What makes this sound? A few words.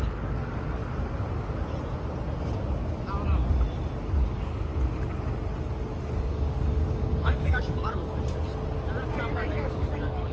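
rumble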